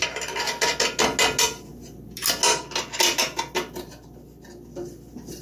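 Metal parts of a manual benchtop cookie depositor clinking and clicking as the gear guard is fitted back on and a thumb screw is worked. A quick run of sharp clicks fills the first couple of seconds, more come around the middle, and it goes quieter near the end.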